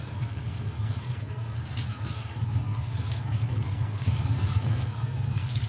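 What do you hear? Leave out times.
Salted fish frying in a pan on an induction hob, under a steady low machine hum. Chopsticks tap lightly against the pan now and then as the pieces are turned.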